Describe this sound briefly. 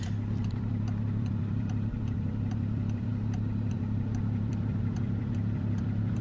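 Volkswagen Jetta's engine idling steadily, heard from inside the cabin.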